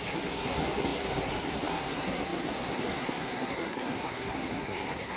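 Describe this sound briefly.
Ocean surf breaking and washing up a flat sandy beach in a steady hiss, with wind rumbling on the microphone.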